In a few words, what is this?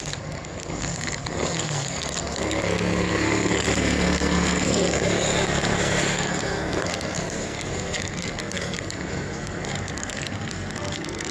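plastic wrapper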